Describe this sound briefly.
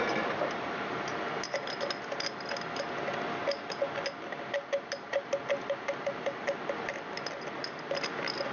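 Small PPC plastic beads rattling and clicking against their jar and the weighing dish in quick irregular runs as they are shaken and scooped out, over a thin steady hum.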